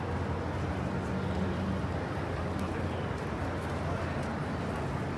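City street ambience: a steady hum of traffic and urban noise with no single event standing out.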